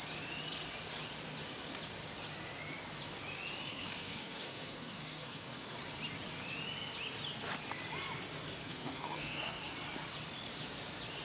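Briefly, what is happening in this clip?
Steady, high-pitched insect chorus.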